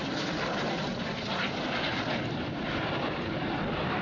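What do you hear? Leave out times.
Jet noise from a formation of BAE Hawk T1 jet trainers with Adour turbofan engines, a loud continuous rush.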